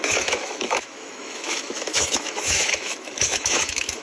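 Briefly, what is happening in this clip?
Packaging and plastic containers being handled and set onto freezer shelves: a busy run of clacks, knocks and crinkles as tubs and snack packs are stacked in.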